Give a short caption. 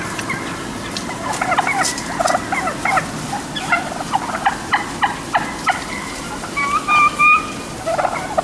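Wild turkeys calling: irregular runs of short, pitched yelping and clucking notes, scattered all through, some in quick series.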